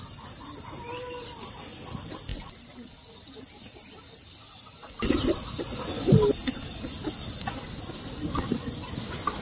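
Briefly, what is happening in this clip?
Steady, high-pitched chorus of insects droning.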